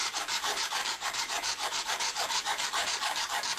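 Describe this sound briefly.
Metal hand file rasping back and forth across the ends of clamped bamboo strips in rapid short strokes.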